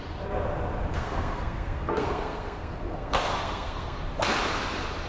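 Badminton rackets striking a shuttlecock in a rally: four sharp hits about a second apart, each echoing in the hall.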